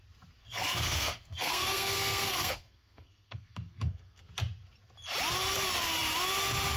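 A drill-driver with a screwdriver bit backing out screws from a fridge door's hinge bracket. Its motor whines in three runs, a short one about half a second in, a longer one right after, and another long one near the end, each rising in pitch as it spins up and then holding steady, with light clicks of the bit between runs.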